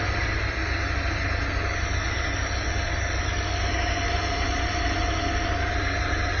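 Dodge Tradesman van engine idling steadily, shortly after a cold start, heard up close through the open engine cover. A short louder noise comes just before the end.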